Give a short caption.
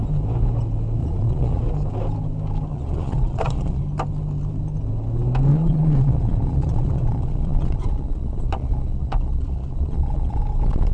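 Vehicle engine and tyres on a rutted dirt trail, heard from inside the cab: a low steady drone that rises and falls as the engine speed changes, over road rumble. Now and then comes a short knock or rattle as the vehicle goes over bumps.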